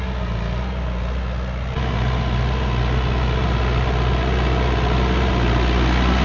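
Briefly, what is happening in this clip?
McCormick MC130 tractor engine running steadily under load while pulling a 32-disc harrow through the field soil.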